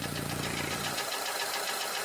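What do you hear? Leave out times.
Honda 2.4-litre i-VTEC four-cylinder engine idling with a steady, rapid ticking knock.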